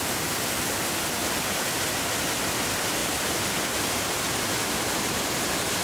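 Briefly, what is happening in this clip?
Waterfall crashing into its plunge pool: a steady, even rush of falling water.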